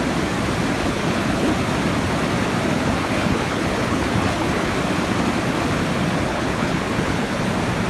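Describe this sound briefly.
Rushing mountain stream.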